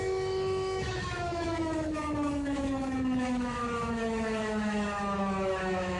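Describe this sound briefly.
Emergency alert (EAS) alarm.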